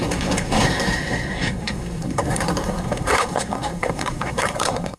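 Scattered clicks and rustling handling noises over a steady low hum, with a few sharper clicks late on; the sound then cuts off abruptly into dead silence as the recording stops.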